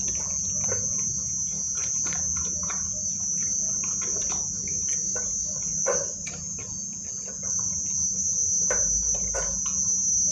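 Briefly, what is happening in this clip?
Young American Pit Bull eating raw food from a steel bowl: irregular wet chewing and licking clicks.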